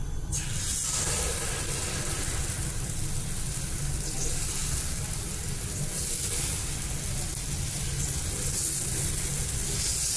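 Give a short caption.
Besan chilla batter sizzling on a hot oiled iron tawa.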